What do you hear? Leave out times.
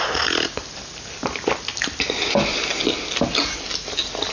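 A person chewing food with the mouth closed: soft, irregular wet smacks and small clicks of eating.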